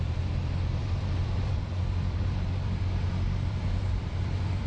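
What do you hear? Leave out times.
Single-engine propeller aeroplane's engine and propeller droning steadily, heard from inside the cockpit, on final approach to land.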